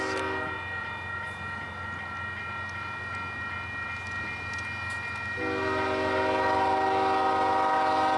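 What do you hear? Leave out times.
Union Pacific diesel locomotive horn blowing the grade-crossing pattern: long, long, short, long.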